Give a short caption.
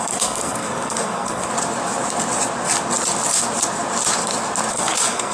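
Paper envelope being torn open by hand.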